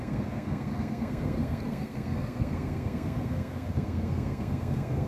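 Low, steady rumble of vehicle traffic that slowly grows louder.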